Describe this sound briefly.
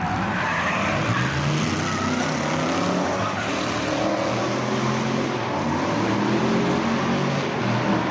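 Two drift cars in tandem, their engines revving hard and dropping again and again as they slide through the corners, with tyres screeching through the slides.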